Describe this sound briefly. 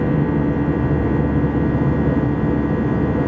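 Steady cabin noise of an Airbus A320-214 in flight: the even rush of airflow with a constant drone from its CFM56 turbofan engines. It holds level throughout, with no change in power.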